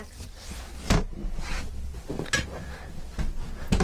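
Hinged wooden lid of an under-seat storage box in a caravan being lowered shut: a sharp knock about a second in, light handling noise, and a second knock near the end as the seat is set back over it.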